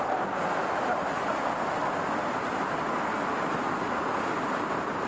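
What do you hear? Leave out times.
Small waterfall pouring over rocks into a pool, heard up close as a loud, steady rush of falling water.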